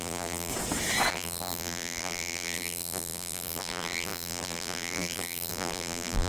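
Short, high, squeaky chirps and sliding squeals come every second or so over a faint high hiss, with a few light clicks. About six seconds in, loud rumbling and rubbing handling noise starts as the camera is picked up by hand.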